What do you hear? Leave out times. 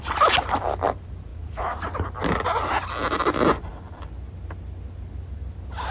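Cardboard perfume box handled in nitrile-gloved hands: scrapes and rustles in several short bursts as it is turned over.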